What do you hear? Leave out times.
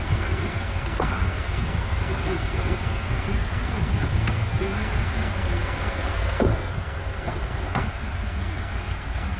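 A car's doors and switches being handled.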